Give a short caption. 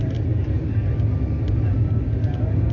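Steady low rumble of a moving passenger train heard from inside the coach, with many small clicks and rattles over it. Faint voices come and go in the background.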